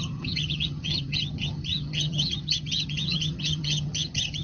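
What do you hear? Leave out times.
Kingfisher nestlings begging in the nest burrow.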